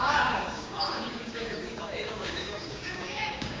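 A basketball bouncing on a gymnasium floor among voices in the hall, with a sharp bounce near the end.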